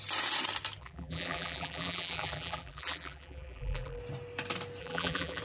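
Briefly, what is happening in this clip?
Live snails' shells clattering and clicking against each other and the cooking pot as they are tipped in.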